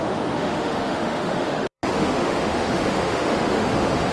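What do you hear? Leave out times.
Steady surf and wind noise on the microphone, an even rushing with no calls from the seals.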